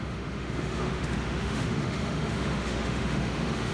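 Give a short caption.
Steady low hum of a running fire engine at the fireground.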